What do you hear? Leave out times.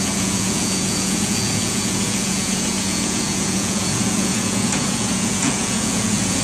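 Broken-wheat (dalia) machine with its shaking sieve running steadily.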